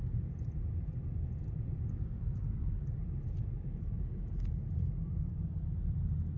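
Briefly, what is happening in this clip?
Steady low rumble of a car driving slowly, heard from inside the cabin: road and engine noise.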